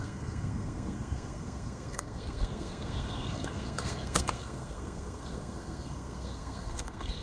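Outdoor ambience: a steady low rumble, broken by a few sharp clicks and faint bird chirps.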